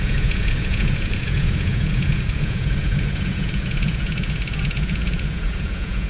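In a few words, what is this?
aircraft engine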